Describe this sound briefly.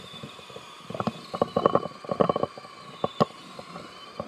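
Stacyc electric balance bike's motor whining steadily while riding.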